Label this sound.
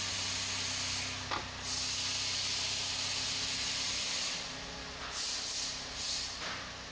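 hiss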